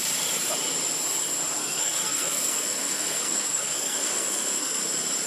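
Steady outdoor ambience: a constant high insect drone over an even rushing background noise, with faint higher chirps about once a second.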